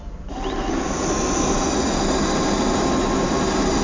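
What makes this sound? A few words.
robot vacuum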